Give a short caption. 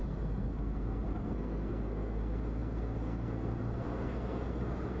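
Car engine and tyre road noise heard from inside the cabin while driving, a steady low rumble.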